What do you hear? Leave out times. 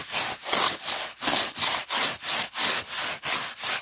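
Fingers rubbing and crumpling a thin white foam sheet.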